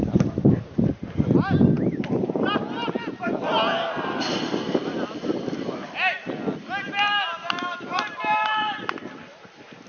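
Several men's voices shouting and calling across an outdoor football pitch, often at once, with a few long drawn-out calls near the end. A sharp thud comes about half a second in.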